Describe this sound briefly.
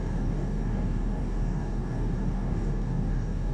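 Freight train's loaded centerbeam lumber cars rolling steadily past a grade crossing, a continuous low rumble heard from inside a car's cabin.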